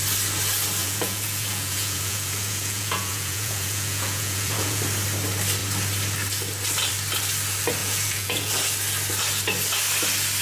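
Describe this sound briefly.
Chicken pieces sizzling and frying in a hot steel wok, stirred and scraped with a wooden spatula through a pounded turmeric and bird's eye chili paste, with scattered clicks of the spatula against the wok. The chicken is being seared to dry off its water before the dish is simmered. A steady low hum runs underneath.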